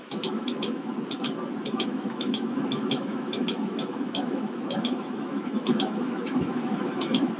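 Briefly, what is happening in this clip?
Computer mouse clicking.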